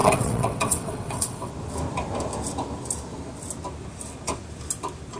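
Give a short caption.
6 mm hand tap turned in a T-handle wrench, cutting a thread in a hole in a car's metal body panel.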